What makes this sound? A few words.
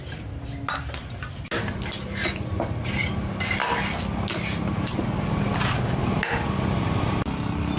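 hatchet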